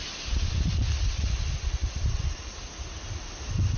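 Wind buffeting the microphone: an uneven low rumble that gusts up about half a second in and runs on in waves, with a faint hiss of moving air and leaves above it.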